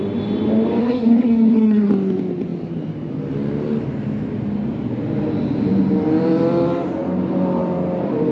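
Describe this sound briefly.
Motorcycles of a group rally riding past one after another along a busy road, their engine notes rising and falling in pitch as each accelerates by, over steady traffic. Several louder passes stand out.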